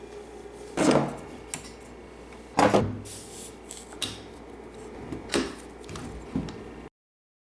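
A handful of sharp metallic knocks and clicks, hands handling a brass fill probe against an air rifle's fill port, over a faint steady hum. The sound cuts off abruptly near the end.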